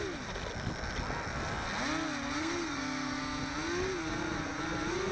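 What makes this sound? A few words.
RC plane motor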